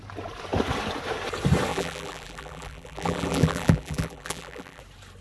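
Large fish thrashing in a cast net at the water's surface, splashing hard as the net is hauled up against the side of a wooden boat. The splashes come in irregular bursts, the heaviest about three and a half seconds in, and ease off near the end.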